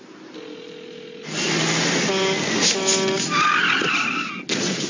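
Car skidding with squealing tyres and its engine running hard as a taxi cab drives off, loud from about a second in, after a quieter steady hum.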